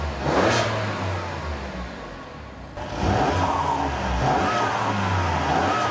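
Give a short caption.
BMW S55 twin-turbo inline-six, fitted with K&N drop-in air filters, revved repeatedly in short free-revs with the hood open. A whistle rises with each rev; this is the turbo spool, a little more audible with the new filters.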